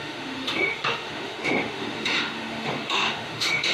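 Metal spoons clinking and scraping on ceramic plates while people eat: a string of light, irregular clicks, the loudest pair a little past three seconds in.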